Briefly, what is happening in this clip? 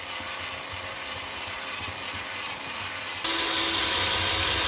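Power drill running on diecast metal.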